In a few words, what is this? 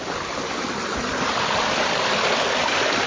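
creek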